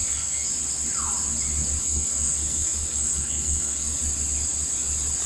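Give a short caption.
Steady high-pitched insect drone.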